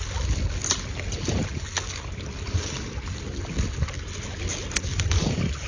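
Wind buffeting the microphone as a steady low rumble, with a few sharp clicks and rustles of sea kale stems and leaves being handled and cut with a small knife.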